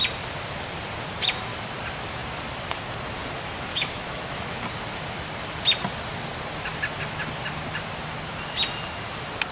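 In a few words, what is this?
robin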